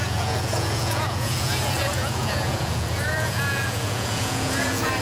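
Downtown street traffic: a large vehicle's engine running low and steady, with people's voices among the passing crowd.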